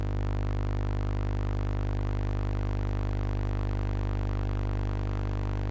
Sound effects > Objects / House appliances
Electromagnetic field recording of a Nespresso machine while making coffee. Electromagnetic Field Capture: Electrovision Telephone Pickup Coil AR71814 Audio Recorder: Zoom H1essential